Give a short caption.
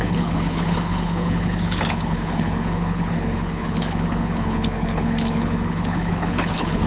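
Case 770 backhoe loader's diesel engine running steadily under hydraulic load as the rear bucket digs stony soil and swings loads of earth and stones up into a tractor trolley.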